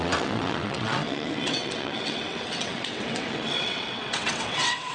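Metal tools clinking and knocking as a dirt-bike tyre is worked on its rim on a tyre-changing stand, with a few sharp clinks, the most near the end, over a steady background din.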